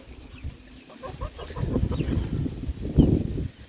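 Chickens clucking in short, repeated calls. About three seconds in comes a louder dull thud, fitting a metal digging bar being driven into the soil of a post hole.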